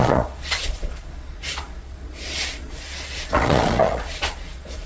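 Scattered soft rustles and light taps from a painter handling brush and paper in a small, quiet room, the loudest about three and a half seconds in.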